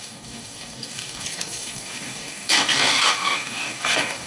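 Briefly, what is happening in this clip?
Kitchen tap running into a sink while dishes are washed by hand.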